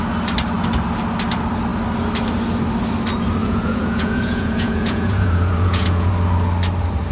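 Heavy construction machinery running with a steady low drone, with scattered sharp clicks. About halfway through a whine rises and then falls away. From about two-thirds of the way through the low drone grows louder.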